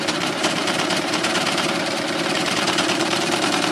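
Success Lucie four-thread overlocker running steadily at speed, stitching along a fabric edge with a fast, even rattle.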